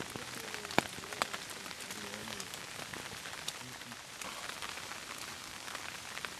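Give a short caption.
Steady rain falling.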